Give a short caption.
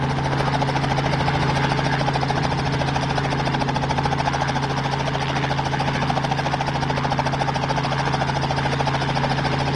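Robinson R44 Clipper II helicopter running on the ground before take-off, its Lycoming IO-540 six-cylinder engine and main rotor making a steady hum with a slow pulsing low end.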